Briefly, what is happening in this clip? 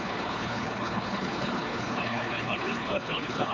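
Large diesel engine idling steadily.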